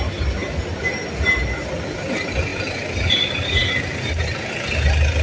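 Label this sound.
street ambience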